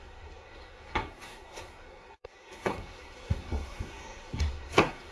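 Irregular knocks, about six of them, as a kitchen knife and a cucumber are handled and set down on a plastic cutting board.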